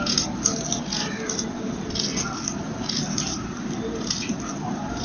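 Scissors snipping thin paper: a faint, irregular run of short snips, about two or three a second, as a fringe is cut into a strip.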